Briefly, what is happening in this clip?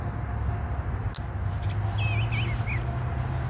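Small birds chirping in short twittering phrases.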